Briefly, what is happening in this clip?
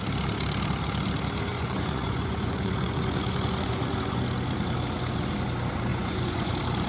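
Deutz D5006 tractor's air-cooled three-cylinder diesel running steadily under load while it pulls and powers a round straw baler.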